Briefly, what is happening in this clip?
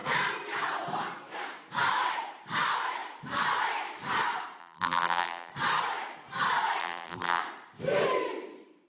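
Children's kapa haka group chanting a haka in unison.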